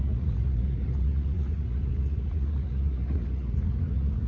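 Steady low mechanical rumble with an even, unchanging hum, like a running engine or large machine.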